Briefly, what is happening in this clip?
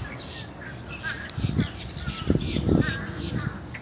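A busy chorus of wild birds, many short calls and chirps overlapping without a break, with a few soft low thumps from the walker's steps.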